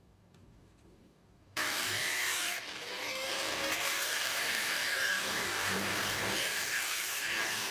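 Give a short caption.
Light scratching of a scribe on sheet steel.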